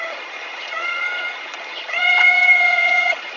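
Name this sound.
cat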